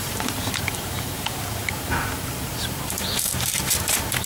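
A few faint ticks, then from about three seconds in a quick, irregular run of sharp light clicks: a ratchet wrench working a starter mounting bolt loose.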